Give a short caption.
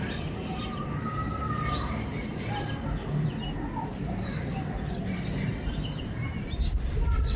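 Fingers parting and working through long, thick hair close to the microphone while nits are picked out.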